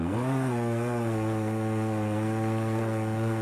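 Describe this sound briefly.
Poulan Pro 42cc two-stroke chainsaw cutting through a 16-inch sugar maple log, its engine pitch dipping and wobbling as the chain bites.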